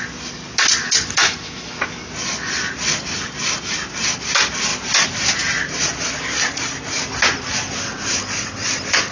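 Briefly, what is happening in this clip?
Irregular sharp clicks and rubbing from a phone being handled close to its microphone. Behind them, crows caw now and then.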